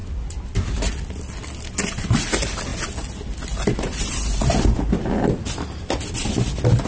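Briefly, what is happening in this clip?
A cardboard parcel and its packing tape being torn open by hand: irregular tearing, crackling and crinkling.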